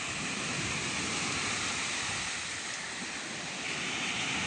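Waves breaking and washing up a sandy beach: a steady rushing hiss of surf.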